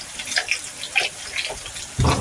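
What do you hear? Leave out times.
Cumin seeds and slit green chillies frying in hot oil in a steel kadhai: a soft steady sizzle with irregular small crackling pops.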